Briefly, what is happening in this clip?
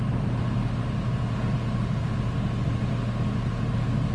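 Steady, unchanging drone of a ship's engines and machinery heard on deck: a deep hum with a faint higher tone held above it.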